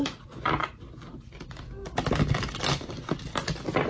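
A deck of cards being shuffled by hand, a run of quick papery clicks and slaps. The clicks thin out for a second or so, then come thicker near the end.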